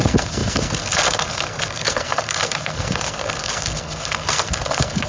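A soaked sand-cement chunk crumbling and crunching apart in the hands over a basin of water: a steady run of sharp crackles with small splashes.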